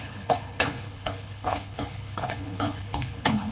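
A slotted steel spoon stirring dry semolina (rava) in an aluminium kadai, roasting it for upma: the spoon scrapes through the grains and clicks lightly against the pan bottom at irregular intervals.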